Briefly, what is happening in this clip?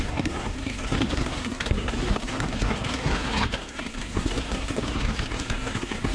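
Downhill mountain bike riding over a rocky trail: tyres crunching over loose stones, with a constant clatter of small knocks and rattles from the bike, over a low rumble of wind on the microphone.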